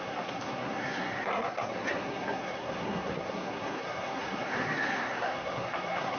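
Narrow-gauge steam locomotive rolling slowly along yard track, its wheels and side rods rumbling steadily. A cluster of sharp metallic clanks comes a little under one and a half seconds in, and short squeals come before it and again about four and a half seconds in.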